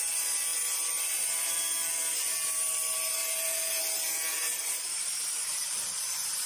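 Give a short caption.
Electric angle grinder with a cutting disc running through a fibre-cement (Hardiflex) board: a loud, steady high whine with rough cutting noise.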